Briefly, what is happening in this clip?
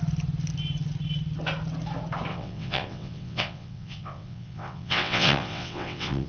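Knocks and rattles of a garden gate being handled and shut.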